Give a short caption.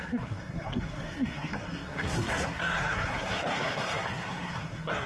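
Gentle sea water lapping and washing on a pebble shore, over a steady low hum.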